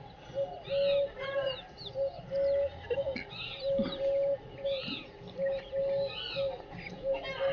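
Free-range desi chickens and chicks chirping and peeping in short, arching calls, many overlapping. Beneath them a steady, held note repeats roughly once a second.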